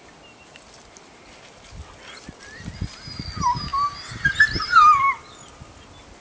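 Grey wolves whining and whimpering, several wavering high calls that rise and fall between about two and a half and five seconds in, with low rumbling underneath.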